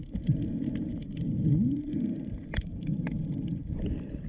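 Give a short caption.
Muffled underwater sound picked up by a submerged camera: water moving and gurgling around it as the swimmer moves.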